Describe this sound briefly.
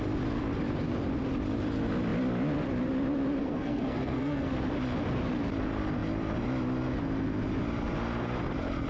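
Single-cylinder dual-sport motorcycle engine running under way, loud and continuous, its pitch wavering up and down with the throttle.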